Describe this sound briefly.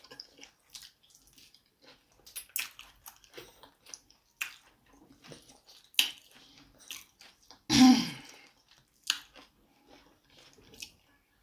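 Close-up mouth sounds of eating ogbono soup with fufu: chewing and wet lip-smacking with many small clicks.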